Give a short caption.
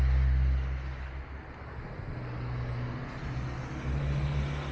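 Road traffic.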